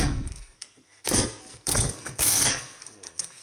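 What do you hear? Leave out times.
Heavy cardboard crate walls being torn and ripped apart, in long rasping tears, with several sharp knocks and heavy thumps against the crate.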